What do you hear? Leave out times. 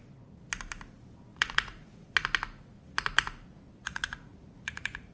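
Typing on a custom OC-62 mechanical keyboard with an aluminium plate and lubed, filmed Cherry MX Black linear switches under GMK keycaps.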